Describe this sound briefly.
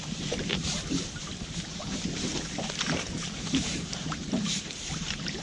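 Wet drift net being hauled by hand over the side of a boat: scattered drips, splashes and rustles of the mesh over a steady wind noise on the microphone.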